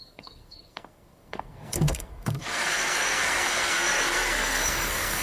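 A few clicks and loud clunks, then a Dyson V8 Animal cordless stick vacuum switches on about two and a half seconds in and runs steadily, a whooshing suction noise with a thin high whine.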